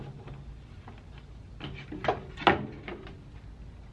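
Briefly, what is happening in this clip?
Wooden boards and a clamp being handled on a bandsaw table while the saw is stopped: a few separate knocks and thumps.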